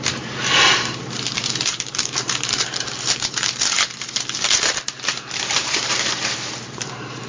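Foil wrapper of a Topps baseball card pack crinkling and crackling as it is handled and torn open by hand. The irregular crackles die down about seven seconds in.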